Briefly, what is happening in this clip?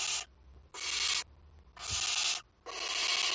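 Barn owl chicks giving their hissing begging calls.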